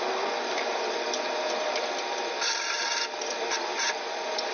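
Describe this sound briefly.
Short bursts of electric welding on a steel car frame.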